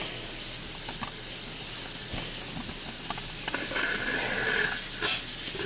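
Steady hiss of room noise, with a few faint knocks and a brief high tone about three and a half seconds in.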